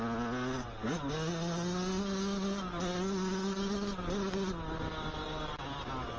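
A 2001 Yamaha YZ125's single-cylinder two-stroke engine running under throttle as the bike is ridden. Its pitch dips sharply and climbs back about a second in, then holds fairly steady at a higher pitch before easing off near the end.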